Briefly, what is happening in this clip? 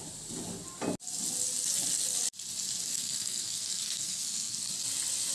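Pork strips and chopped vegetables sizzling in hot oil in a wok, a steady high hiss that stops and restarts abruptly several times as short clips are spliced together.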